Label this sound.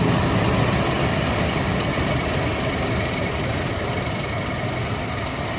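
diesel locomotive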